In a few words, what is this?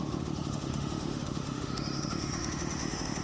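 brush cutter engine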